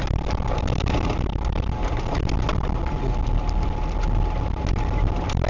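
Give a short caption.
Off-road vehicle driving along a rutted dirt forest track, heard from inside the cab: steady engine and road rumble with frequent short knocks and rattles over the bumps, and a thin steady whine underneath.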